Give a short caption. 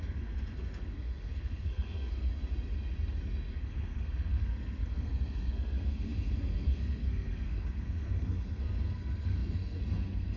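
Freight train's tank cars and covered hoppers rolling past close by: a steady, even rumble of steel wheels on rail.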